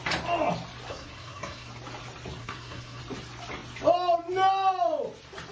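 Water splashing and running, with a person's drawn-out exclamation that rises and falls in pitch for about a second, a little over three and a half seconds in.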